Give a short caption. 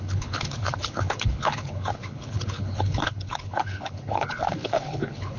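Close-up mouth sounds of a person chewing crumbly white chunks.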